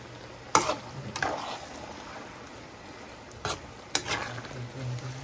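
Spatula stirring rice vermicelli noodles in simmering broth in a nonstick wok, with a few sharp scrapes and knocks against the pan over a low steady hum.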